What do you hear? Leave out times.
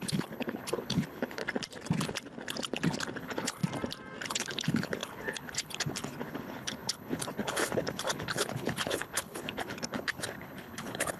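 Close-miked eating sounds: a person chewing and biting food in a dense, irregular stream of small clicks.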